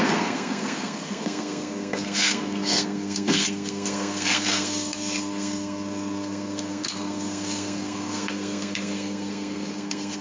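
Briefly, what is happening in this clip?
A running AC-DC power supply with phase-angle (thyristor) control hums steadily, with an even buzzing tone and its overtones.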